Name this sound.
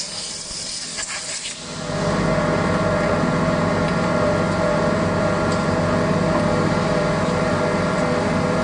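hydraulic press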